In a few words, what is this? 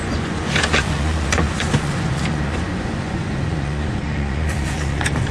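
seat latch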